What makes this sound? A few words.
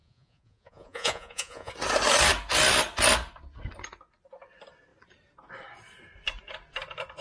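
power drill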